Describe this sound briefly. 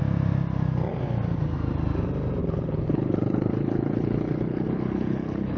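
Motorcycle engine running while riding.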